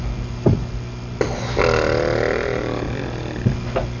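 Light taps of handling, and about two seconds in a faint, low vocal sound from a person, a hum or mumble lasting about a second.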